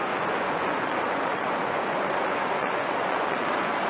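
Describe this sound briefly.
Steady rush of airflow and the electric pusher motor and propeller of an FPV Raptor radio-controlled plane in flight, picked up by the onboard camera.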